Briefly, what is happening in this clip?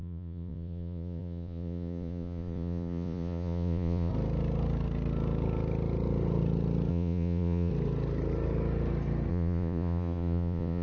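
Allis-Chalmers 712H garden tractor's engine running steadily, freshly filled with oil, on a test run.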